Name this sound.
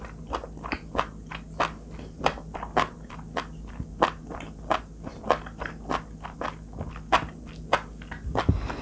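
chewing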